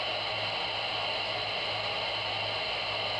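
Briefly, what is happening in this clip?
CB radio receiver on AM channel 22 playing loud static hiss between transmissions.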